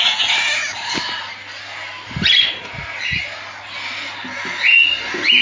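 Cockatiels chattering in an aviary, with three loud short squawks that rise in pitch, one about halfway and two near the end. A few dull knocks sound around the middle.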